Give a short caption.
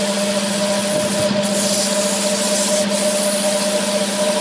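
Wood lathe running steadily: a constant motor hum under a steady hiss of the spinning wood being worked.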